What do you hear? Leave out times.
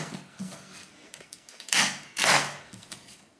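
Tensioned plastic packing straps around a cardboard box being cut with a hook cutter, each snapping loose and slapping against the cardboard.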